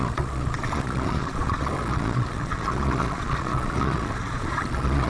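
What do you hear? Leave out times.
Kayak being paddled down a shallow river: a steady wash of moving water around the plastic hull and the paddle blades.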